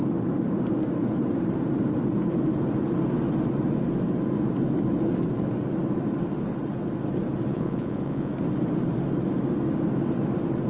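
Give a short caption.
Steady low rumble of a car driving along city streets, with road and engine noise heard from on board the car.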